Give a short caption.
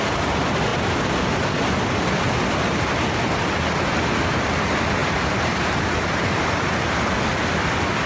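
Steady rush of ocean surf breaking along the shore, mixed with wind buffeting the microphone.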